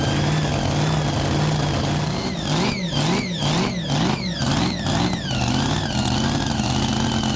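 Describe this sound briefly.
V8 racing engine of a mini unlimited pulling tractor running steadily after being started.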